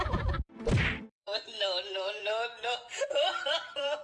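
A single loud whack about a second in, after a brief drop-out, followed by a high, wavering voice that runs on to the end.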